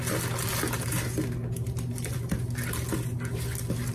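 Packaging rustling and crinkling, with a few light knocks and clicks, as cigars are handled and sorted, over a steady low hum.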